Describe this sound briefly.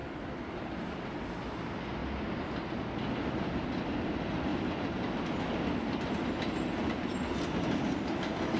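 R160 subway train arriving on an elevated line: wheel-on-rail rumble and clatter grow louder as it comes alongside the platform.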